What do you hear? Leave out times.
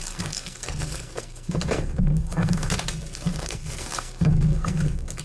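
Plastic shrink-wrap being torn and crumpled off trading-card boxes, with irregular crinkling and dull knocks as the boxes are handled on a table.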